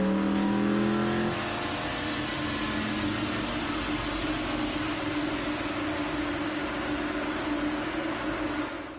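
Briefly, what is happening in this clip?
Dodge Durango R/T's 5.7-litre HEMI V8, fitted with a JLT cold air intake, making wide-open-throttle pulls on a chassis dyno.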